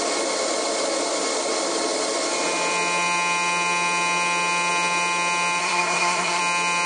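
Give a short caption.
Steady machine hum over a hiss, like a power tool's motor running continuously, its pitch shifting abruptly a few times.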